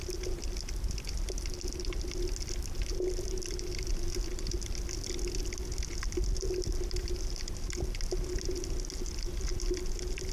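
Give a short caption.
Underwater ambience heard through a submerged camera: a steady, muffled rumble and hum with constant faint crackling clicks.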